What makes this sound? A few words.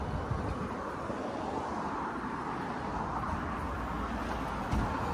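traffic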